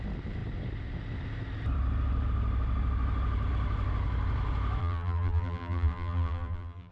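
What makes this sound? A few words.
motorcycle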